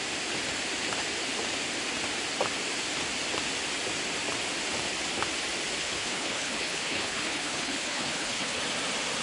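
Waterfall rushing in a steady, even roar of water. A few faint clicks sound in the first half.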